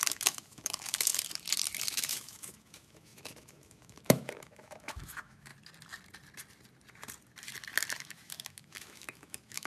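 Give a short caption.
Printed wrapper being crinkled and torn off a plastic surprise egg by hand, in several bursts, with sharp plastic clicks in between as the capsule and small plastic packets are handled.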